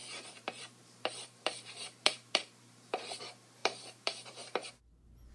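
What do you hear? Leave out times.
Chalk writing on a chalkboard.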